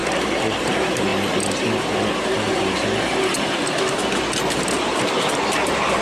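Miniature railway train running along the track with a steady rolling noise from the wheels on the rails and scattered light clicks from the track, over a faint steady hum.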